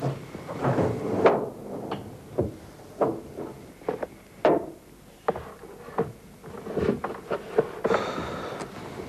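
Drawers and cabinet doors being opened and shut during a search, giving a string of irregular knocks, clicks and short scrapes, with a longer slide about seven and a half seconds in.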